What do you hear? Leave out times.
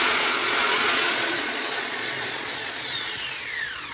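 Makita GA9020 9-inch angle grinder, just fitted with a new switch, running free at full speed.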